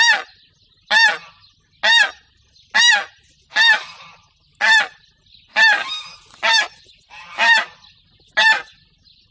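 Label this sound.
goose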